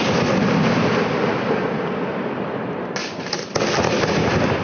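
Aerial fireworks shells bursting: a loud bang at the start followed by a long echo, a patch of crackling about three seconds in, then a second bang with its own echo.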